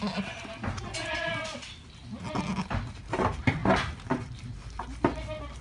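Alpine goats calling softly, with one drawn-out bleat about half a second in, over the wet clicking of a doe licking her newborn kid and the rustle of wood shavings.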